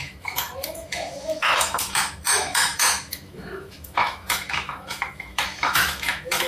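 Metal spoon scraping and tapping inside a steel mixer-grinder jar, knocking coarsely ground spice mix out onto a plate: a run of sharp metallic clinks and knocks at uneven intervals.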